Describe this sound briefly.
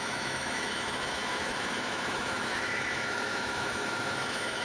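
Ikegai NB130P CNC horizontal boring mill running. It makes a steady high whine over a broad rushing hiss.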